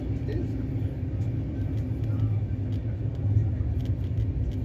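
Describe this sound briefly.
Steady low rumble of a moving passenger train heard from inside the coach, with many small clicks and rattles over it. Faint voices come and go in the background.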